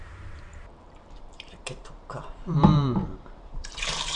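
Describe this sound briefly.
Soy sauce being poured: it trickles from a plastic jug into a glass measuring cup.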